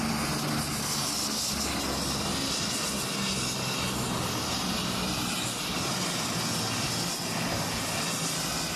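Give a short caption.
Aircraft engine running steadily, a continuous engine noise with a low hum.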